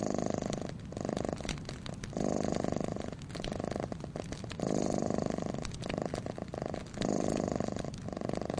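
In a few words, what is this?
cat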